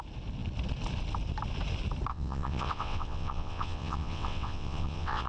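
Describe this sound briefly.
Mountain bike riding fast down a dirt trail, heard from a bike-mounted action camera.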